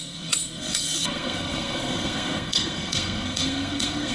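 Hammer blows driving a stake into the ground for a string-line layout, each strike a sharp ringing knock. Three loud blows come close together in the first second, then after a pause a run of lighter ones at about two a second.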